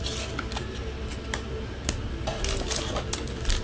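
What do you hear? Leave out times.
A trading-card pack wrapper crinkling and tearing as it is handled and opened.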